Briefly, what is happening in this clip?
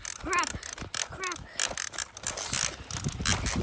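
Plastic X-Shot toy blaster's mechanism clicking and rattling rapidly and unevenly.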